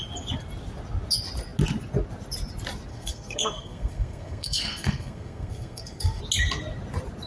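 A basketball thudding on the court several times, the strongest about one and a half seconds in, with short high sneaker squeaks between the thuds.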